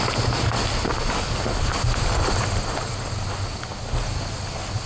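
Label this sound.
footsteps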